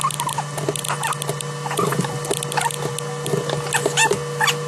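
Quick, irregular clicks of a computer mouse and keyboard, with a few short squeaks, over a steady low hum.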